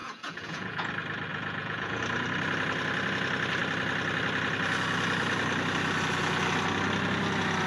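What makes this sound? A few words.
tractor engine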